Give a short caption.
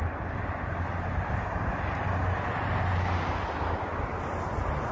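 Road traffic.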